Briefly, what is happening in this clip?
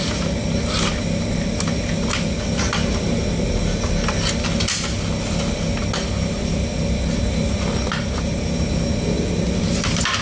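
Plastic toy dump trucks being handled.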